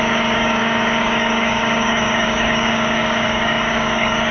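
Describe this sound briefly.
Air Lift WirelessONE onboard air compressor running steadily, pumping air into the airbag of a fifth-wheel pin box to raise its pressure.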